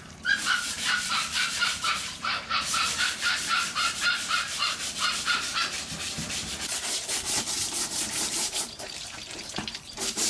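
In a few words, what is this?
scrubbing brush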